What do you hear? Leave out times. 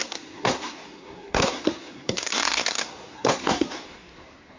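Aerial fireworks bursting overhead.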